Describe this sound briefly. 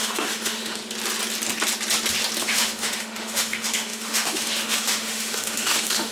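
Plastic wrappers of peanut brittle bars crinkling and crackling in quick, irregular bursts of sound as the bars are unwrapped and handled, over a steady low hum.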